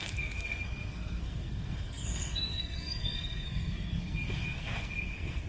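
Woodland ambience: a steady low background rumble with faint, thin bird calls held for about a second, once near the start and again about four seconds in.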